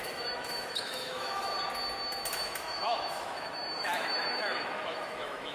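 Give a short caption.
Chatter of many voices echoing around a large gymnasium.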